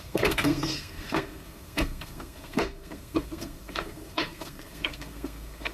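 Moulded plastic bottom cover of a Technics SL-J110R turntable being pressed and knocked into place on the case: a string of irregular clicks and knocks, the sharpest about two and a half seconds in.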